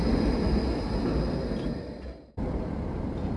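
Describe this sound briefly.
Trams running over cobbled street track: rumbling wheels and running gear.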